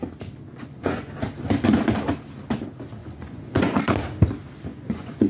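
Cardboard shipping box being torn open by hand: packing tape pulled and cardboard rustling and scraping, loudest in two noisy bursts about one and a half and three and a half seconds in, with a sharp tap just after the second.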